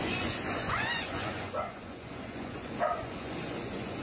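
Typhoon wind and driving rain, a dense rushing noise strongest in the first two seconds and easing after. A few short high-pitched calls cut through it, the loudest about three seconds in.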